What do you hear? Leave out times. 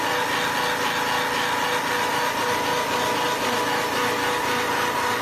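Wooden pickaxe-handle shaping machine running, its rotating cutter head cutting a wooden handle blank with a loud, steady cutting noise and a constant tone.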